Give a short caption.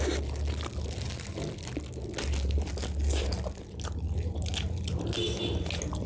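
Close-miked eating sounds: biting into and chewing sauced fried hot wings and steamed momos, with scattered crunches and wet mouth clicks.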